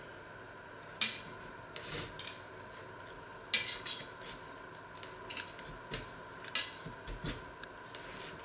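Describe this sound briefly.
A serrated bread knife scraping and knocking against the inside wall of an enamelled cast-iron pot as it is worked around a baked loaf to free it. The sound comes as irregular sharp scrapes and clicks, several strokes at uneven gaps.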